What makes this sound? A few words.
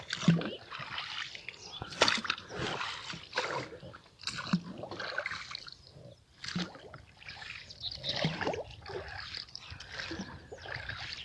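oars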